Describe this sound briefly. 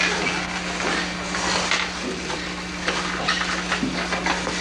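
Classroom room noise: scattered light knocks and rustles as children move about, over a steady hiss and low hum.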